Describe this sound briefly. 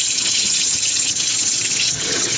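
Tap water running into a stainless steel sink as a whole squid is rinsed under the stream by hand.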